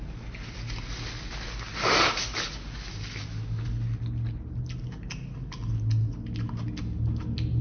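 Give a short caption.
Close-up chewing and mouth sounds of someone eating a steak burrito bowl.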